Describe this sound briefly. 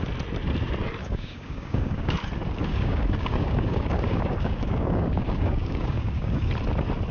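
Wind rushing over the microphone and mountain bike tyres running fast on a dry dirt trail, with short rattles and knocks from the bike over bumps.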